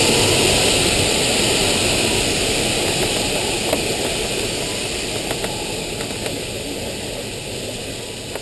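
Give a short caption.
Airflow rushing over an LS6 sailplane's canopy, heard inside the closed cockpit of the unpowered glider.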